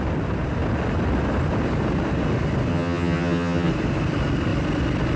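Motorcycle riding heard through a helmet-mounted phone microphone: loud, steady wind rumble over the running engine.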